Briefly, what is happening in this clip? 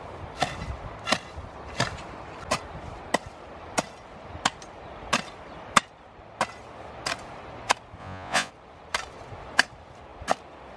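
Rhythmic chopping with a hand tool while weeding.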